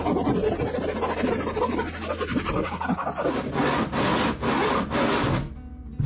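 Hand file rasping at dried glue along the deck-hull seam of a wooden kayak. Quick scratchy rubbing for about three seconds, then four long back-and-forth strokes in about two seconds, and one short stroke near the end.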